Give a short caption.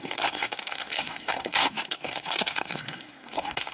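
Foil wrapper of a 2007 Upper Deck Future Stars baseball card pack being torn open and crinkled in the hands.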